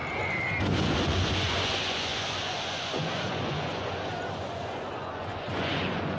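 Artillery shell exploding in a battle soundtrack: a sudden blast about a second in, followed by a long rushing roar, and another blast near the end.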